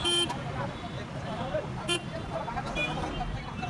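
Two short vehicle horn toots, the first about a quarter second in and the second, briefer, about two seconds in, over steady market chatter.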